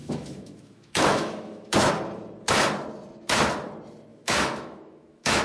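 Hammer striking the sheet-steel cabinet of a gas dryer to knock its top panel loose: a soft knock, then six hard metallic bangs about one every 0.8 s, each ringing out briefly.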